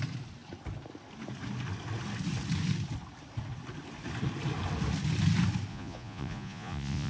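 Kubota walking tractor's single-cylinder diesel engine running, with a rushing noise that swells and fades a few times.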